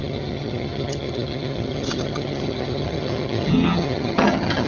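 Steady motor hum from the Blackstone griddle's air fryer unit, with metal tongs clicking against the wire fry basket near the end.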